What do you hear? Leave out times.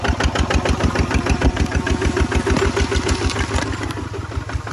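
Kubota walk-behind tractor's single-cylinder diesel engine running under load while plowing, with a steady, rapid beat of firing pulses.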